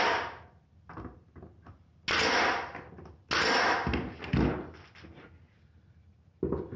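Pneumatic nail gun firing three times into wooden boards, fastening a roof board onto a box. Each shot is a sharp crack with a short rush of air. A softer knock comes about a second after the last shot and another near the end.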